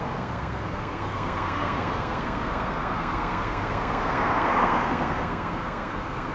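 Outdoor background noise with a passing vehicle that swells to a peak about four and a half seconds in and then fades.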